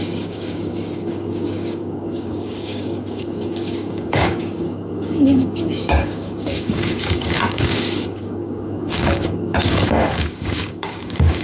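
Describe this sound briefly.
Steady low hum with soft rustling of plastic food-prep gloves as food is shaped by hand.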